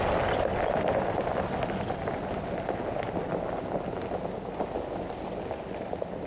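Jeep Wrangler Rubicon's tyres crunching on a gravel road as it drives away, the crackle fading steadily as it recedes.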